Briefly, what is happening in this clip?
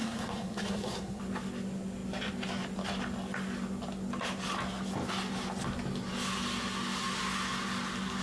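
A 180 g translucent yellow vinyl LP being handled with its paper inner sleeve and cardboard jacket: paper rustling and sliding.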